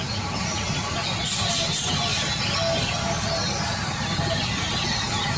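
Birds calling, with three short bright chirps in quick succession about one and a half seconds in, over a steady low rumble.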